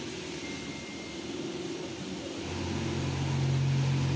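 Jack M5 automatic template sewing machine running: a steady mechanical hiss and hum, joined about two-thirds of the way through by a louder, deeper steady hum.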